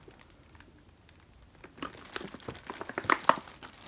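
Thin plastic ration bag crinkling in the hands as it is handled and opened, with irregular crackles starting about halfway in.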